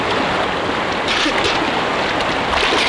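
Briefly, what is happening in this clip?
Steady rush of a fast river around a man wading waist-deep.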